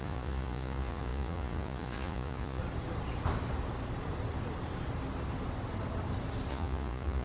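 Steady low rumble of distant road traffic, with a few faint short clicks over it.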